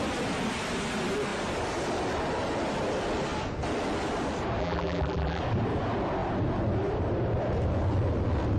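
Missile launch: the rocket motor's exhaust noise, a loud, continuous rushing hiss that starts abruptly, dips briefly about three seconds in, then carries on with less hiss and more low rumble.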